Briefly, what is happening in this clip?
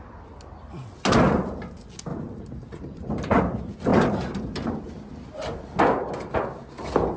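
Sheet of used corrugated tin roofing being handled and shifted into place on a roof, the metal banging in a string of irregular loud knocks.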